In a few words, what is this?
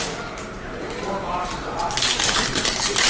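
trading cards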